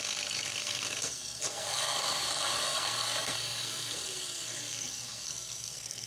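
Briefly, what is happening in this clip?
Homemade drill press, driven by a washing-machine motor through a planetary gearbox, running with a loud whine and clatter.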